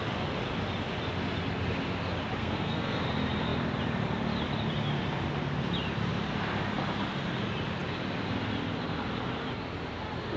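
Steady street ambience: a constant rumble of distant traffic with wind noise on the microphone.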